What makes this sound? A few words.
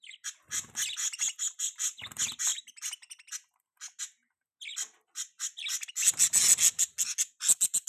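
budgie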